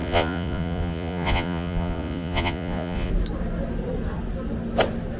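Sharp clicks, one and then two quick pairs, followed by a struck, bell-like ding: a clear high ring that holds one pitch and wavers as it fades over about two seconds, over low market background noise.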